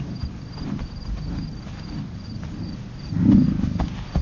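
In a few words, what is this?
bison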